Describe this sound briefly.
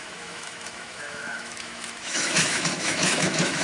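Chicken thighs sizzling and simmering in white wine in a stainless steel pan over a high gas flame.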